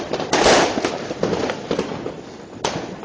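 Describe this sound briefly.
Fireworks and firecrackers going off.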